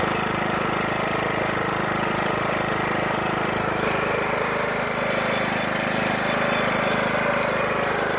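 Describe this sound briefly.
The John Deere LT155's 15 hp Kohler Command single-cylinder engine running steadily at wide-open throttle.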